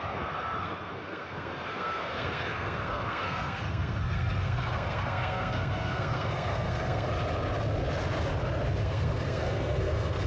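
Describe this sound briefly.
Jet airliner taking off, its engines at takeoff power growing steadily louder.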